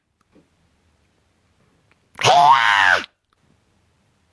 A few different options for a high monster/creature scream, or maybe it's just me after a project crash. It's fun to be a monster.